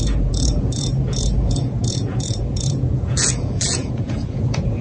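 Shimano Exsence BB spinning reel being cranked by hand, giving an even, high-pitched ticking about three times a second. Two louder clicks come about three and three and a half seconds in.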